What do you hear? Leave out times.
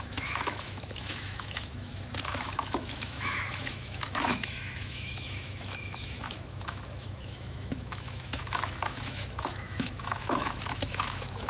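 Fingers crumbling and scraping a dry clay cake into a tub of muddy water: irregular gritty crackles and clicks, with squelching and sloshing as the wet mud is squeezed by hand.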